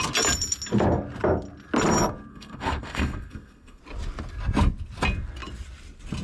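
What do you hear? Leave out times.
Rusty scrap steel, brake rotors and a chain, clanking and knocking at irregular intervals as it is shifted and a ratchet strap is hooked to it in a vehicle's cargo bed, a few of the knocks ringing briefly.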